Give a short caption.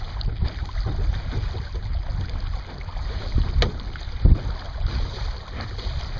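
Lake water rushing and splashing along the hull of a Sunfish sailboat under way, in uneven surges. Wind buffets the microphone as a low rumble.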